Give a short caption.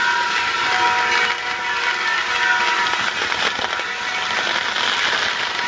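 Spark-spraying festival fireworks gushing in a continuous loud hiss, with a few steady whistling tones running through it.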